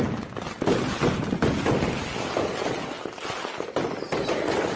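Consumer fireworks going off at ground level: a dense, continuous run of bangs and crackling bursts.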